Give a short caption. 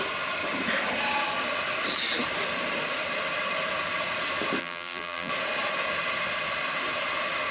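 Vevor two-burner outdoor gas stove's lit burners hissing steadily.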